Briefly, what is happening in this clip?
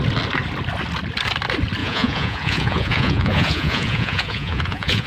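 Wind buffeting the microphone over open sea, with scattered small knocks, taps and splashes as a fishing net is hauled by hand aboard a wooden outrigger boat.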